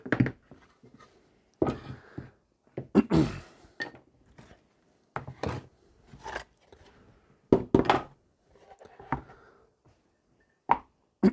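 Wooden pieces and a sharpening stone handled and set down on a plywood benchtop: about a dozen irregular wooden knocks and thunks, with short pauses between them.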